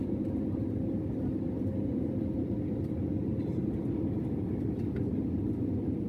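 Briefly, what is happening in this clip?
Steady roar inside a jet airliner's cabin on the approach to landing, heard from a window seat over the wing: the underwing turbofan engine and the rush of air as a deep, even rumble with a faint steady hum on top.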